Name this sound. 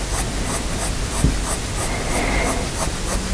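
coloured pencil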